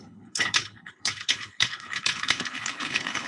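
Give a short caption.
Glass marbles rolling and clattering down a wooden and plastic marble run, rapid clicks of glass on wood and glass on glass.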